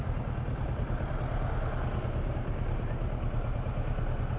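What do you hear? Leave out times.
Kawasaki Versys 650's parallel-twin engine running steadily at low speed, its pitch shifting slightly now and then, with the noise of surrounding road traffic.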